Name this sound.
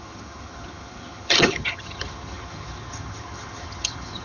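cutting board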